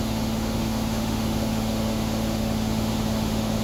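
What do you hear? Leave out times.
Engine-driven circular sawmill running.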